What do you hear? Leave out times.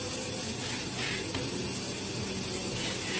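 Steady running hum and hiss of a Polar paper guillotine's machinery.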